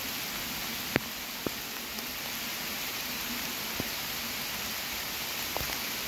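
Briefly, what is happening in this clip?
Downpour falling steadily: an even hiss of rain with scattered sharp ticks of drops striking close by.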